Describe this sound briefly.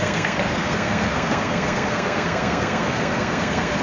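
Steady outdoor background noise.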